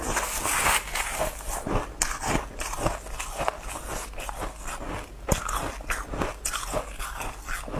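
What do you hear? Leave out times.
Shaved ice being crunched and chewed mouthful after mouthful, picked up close by a clip-on microphone: rapid, irregular crisp crunches throughout.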